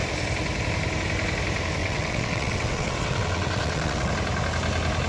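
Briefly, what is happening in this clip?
Tractor's diesel engine running steadily.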